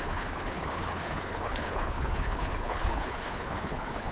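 Steady rush of a trout stream's running water, with a low rumble underneath.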